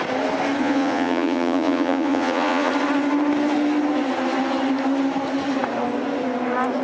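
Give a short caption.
Several rallycross car engines running hard together in a race, their pitch rising and falling as they rev through gear changes.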